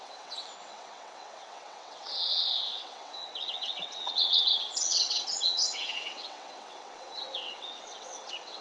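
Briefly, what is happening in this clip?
Birds singing in three bouts of quick, high chirping phrases over a steady background hiss.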